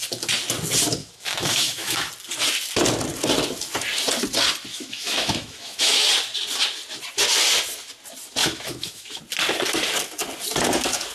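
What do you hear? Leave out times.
Cardboard boxes and bubble-wrap packing being handled: irregular rustling and scraping of cardboard flaps and plastic wrap, with a few knocks.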